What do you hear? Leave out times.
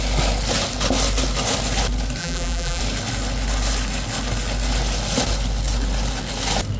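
Thin plastic food-prep gloves crinkling, with wet squishing and rubbing, as hands work a spice paste into a whole fish in a plastic tub.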